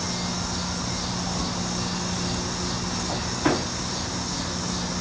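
Steady high chorus of insects, with a constant low hum beneath it and one brief sound about three and a half seconds in.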